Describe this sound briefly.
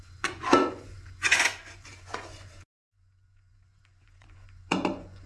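A metal spoon scraping and clinking against the rim of a round metal cake pan as a baked sponge cake is loosened.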